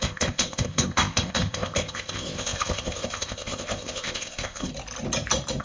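Eggs and sugar being beaten in a bowl, the whisk clicking against the bowl in a fast, even rhythm, about eight to ten clicks a second.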